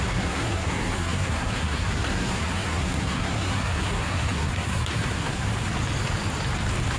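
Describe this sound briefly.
Light rain falling as a steady, even hiss, with a few faint ticks of single drops.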